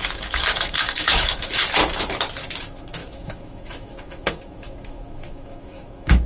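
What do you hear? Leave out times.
Trading cards being handled.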